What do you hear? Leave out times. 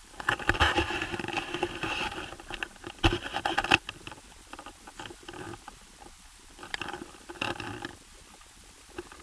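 Rustling, scraping and clicking handling noise from winter clothing and paraglider harness gear rubbing against a helmet-mounted camera.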